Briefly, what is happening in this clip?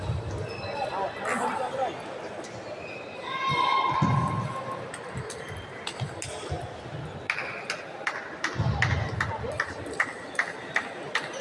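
Table tennis balls clicking off paddles and tables, short sharp ticks at irregular times from rallies at the surrounding tables, with people's voices in between.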